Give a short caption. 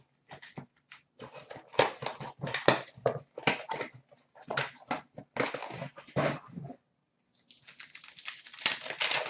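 Crinkling, tearing and rustling of wrapping and foil packs as a box of Upper Deck Artifacts hockey cards is opened by hand.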